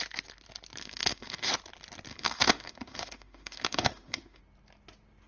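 A foil trading-card pack being torn open and its wrapper crinkled: a run of short rips and rustles for about four seconds that then stops.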